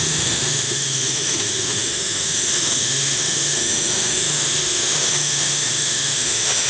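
Steady outdoor ambience: a continuous high-pitched hiss over a low, even hum, with faint rustles now and then.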